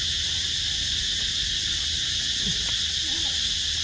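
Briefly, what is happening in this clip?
Insects droning steadily at a high pitch, over a low rumble.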